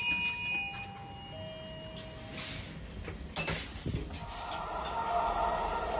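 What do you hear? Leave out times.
Glass passenger lift in a metro station.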